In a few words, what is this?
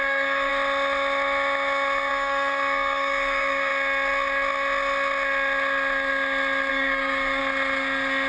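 electric motor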